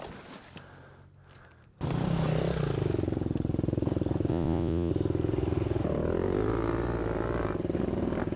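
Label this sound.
motorcycle engine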